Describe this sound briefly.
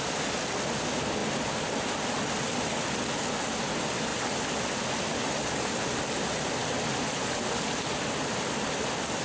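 Creek water pouring over a low concrete weir and churning through white-water rapids over rocks below it: a loud, steady rush of water.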